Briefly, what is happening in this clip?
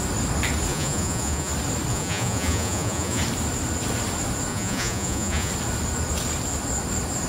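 A steady, high-pitched insect chorus of crickets or cicadas trilling without a break.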